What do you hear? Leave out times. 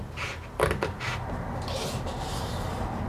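Paper being handled and cut with scissors: scratching and rustling of paper.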